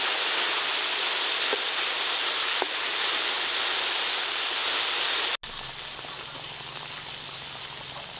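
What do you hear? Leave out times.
Whole frogs deep-frying in a wok of hot oil.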